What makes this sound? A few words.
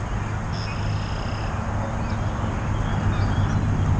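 engine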